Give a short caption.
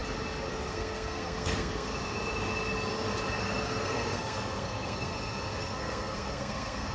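Stainless-steel tahini grinding machine running steadily.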